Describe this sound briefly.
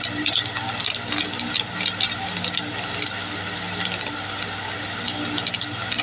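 Light, irregular clicks and crinkles of a plastic spice sachet being shaken and tapped over a steel bowl of noodles, in two spells, over a faint steady hum.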